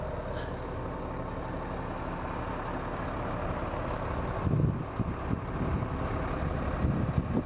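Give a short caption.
Volvo A30F articulated hauler's diesel engine idling steadily.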